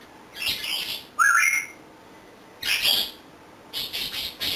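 African grey parrot making a series of squawks and calls: two rasping, hissy squawks, a short rising whistle about one and a half seconds in, and a lower, warbling call near the end.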